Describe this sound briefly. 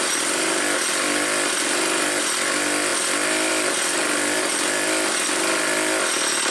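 Old McCulloch 250 chainsaw's two-stroke single-cylinder engine running at idle.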